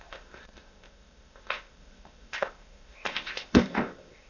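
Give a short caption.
Scattered small plastic clicks and taps as a screwdriver pries at the visor pivot mechanism of a Steelbird SBH-17 helmet.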